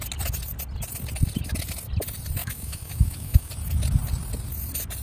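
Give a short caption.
Aerosol spray-paint can (rattle can) spraying black paint onto a plastic golf cart roof, a faint hiss over a low rumble, with a few light knocks scattered through it.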